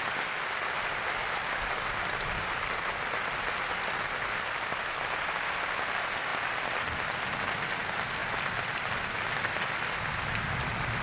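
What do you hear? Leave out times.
Steady rain of a summer shower falling on trees, foliage and bare earth, an even hiss throughout.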